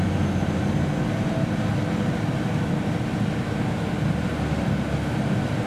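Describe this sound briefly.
Running noise inside a JR Central 313 series electric multiple unit's motor car: a steady rumble of wheels on rail and traction motors, with faint motor tones slowly falling in pitch as the train slows along a station platform.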